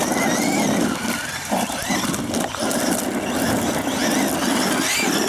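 Electric motor of a Traxxas E-Revo RC monster truck whining up and down with the throttle as it drives over loose gravel, with the crunch and spray of tyres on stones and a few sharp knocks.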